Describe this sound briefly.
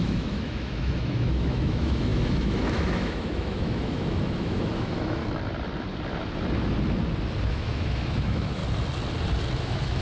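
Kleindienst Euro Combi car wash's rotating brushes scrubbing over the car, heard from inside the cabin: a loud, steady rumble and swish of wet brush strips and water against the body and glass, with a few louder hissing surges.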